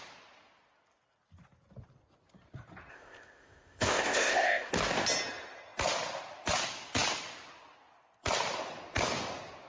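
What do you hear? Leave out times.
Gunfire from a shooter working through a 3-gun stage.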